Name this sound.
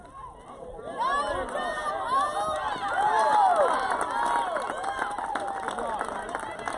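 softball bat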